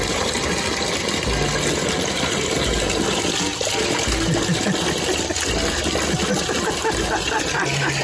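Water from an outdoor spigot pouring steadily into a plastic bucket. In the second half a puppy snaps and laps at the falling stream, adding irregular splashes and slurps.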